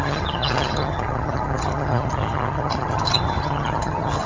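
A Doberman chewing a raw squirrel in a steel bowl, making scattered sharp clicks over a steady low background rumble.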